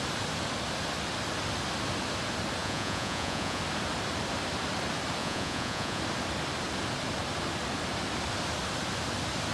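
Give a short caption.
Rushing water of Lucifer Falls.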